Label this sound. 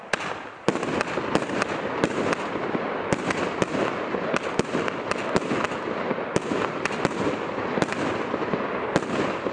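firework cake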